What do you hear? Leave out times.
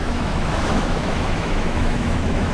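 Steady rushing noise of the sea washing against the shore, rising and falling in gentle swells.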